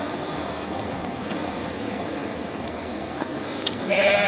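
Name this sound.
sheep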